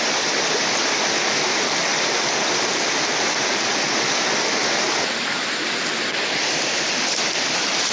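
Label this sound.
river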